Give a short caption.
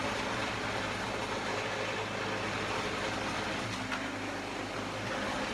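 Harbor Freight 6.5 horsepower single-cylinder gas engine running steadily, driving a pitman-arm log splitter while rounds of wood are fed to the wedge.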